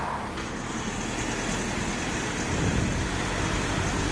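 Street traffic noise: a steady rush of passing vehicles, with a low engine rumble growing louder from about three seconds in as a vehicle comes close.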